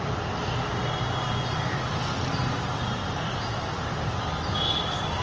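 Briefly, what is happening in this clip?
Steady outdoor rumble of distant city traffic.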